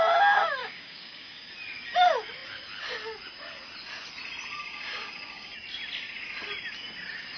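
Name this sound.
rooster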